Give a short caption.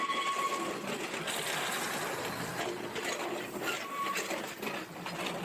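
A train running along the tracks, with a steady, even noise throughout.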